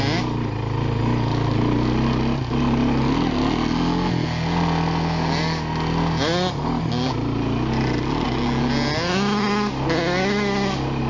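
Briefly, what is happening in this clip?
Honda FourTrax ATV engine heard from the rider's seat, running along a dirt trail, its pitch rising and falling again and again as the throttle opens and closes through the gears. A higher-pitched engine revs up in short rises at a few points.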